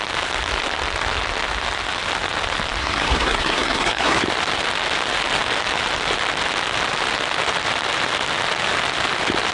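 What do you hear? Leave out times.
Steady rain falling, a dense patter of drops, with a few heavier drops ticking out now and then.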